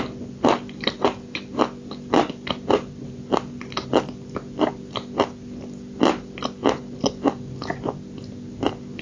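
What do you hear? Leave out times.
Close-up crunching and chewing of a hard white confection.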